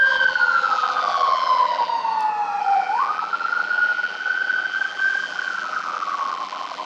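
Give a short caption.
Sirens of a fire engine and a fire-department rescue ambulance passing one after the other, two rising-and-falling wails overlapping.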